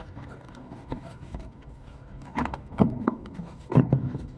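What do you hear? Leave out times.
Plastic airbox lid and intake tube being handled and fitted back into place: scraping and rubbing with scattered knocks of hard plastic.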